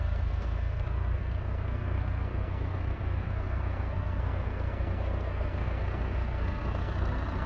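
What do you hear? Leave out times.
McCormick International B414's 2.5-litre four-cylinder diesel engine running steadily while the tractor pulls a two-furrow mounted plough through the soil.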